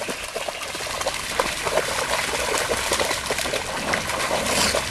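Two Belgian Shepherd dogs running and wading through shallow lake water: continuous irregular splashing and sloshing of water around their legs.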